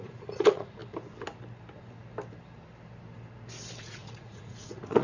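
Knocks and clicks of a garden hose being fitted to a pressure washer's water inlet, with short hisses of water, one about three and a half seconds in and another near the end. A faint steady low hum underneath.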